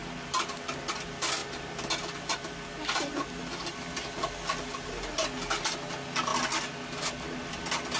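A utensil stirring a wet mixture of glue and liquid detergent in a container for slime, clicking and scraping irregularly against the container several times a second.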